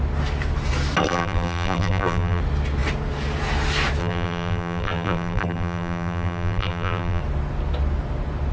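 Metal clinks and knocks of parts and tools being handled in a car's engine bay: one louder clatter about half a second in, then a few light, separate clicks.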